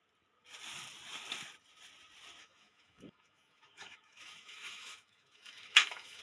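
Clear plastic racket bag rustling and crinkling in bursts as a badminton racket is pulled out of it, with one sharp, loud crack near the end.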